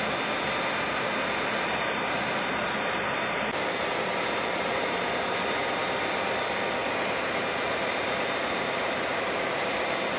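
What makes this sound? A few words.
machinery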